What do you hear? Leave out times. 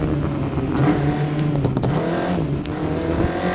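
Single-seater race car's engine idling steadily.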